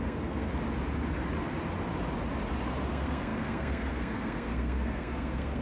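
Steady rumble of city road traffic, with a deep low-end drone throughout.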